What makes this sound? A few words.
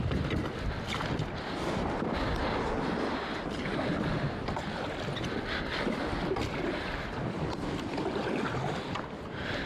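kayak paddle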